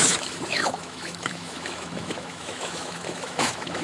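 Water splashing as a tawny nurse shark thrashes at the surface, taking food from a hand at a boat's side: a few short splashes, the loudest just after the start, another about a second in and one near the end.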